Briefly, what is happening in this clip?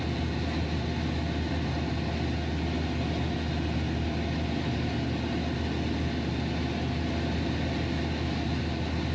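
Aerobatic airplane's engine droning steadily in the cockpit in flight.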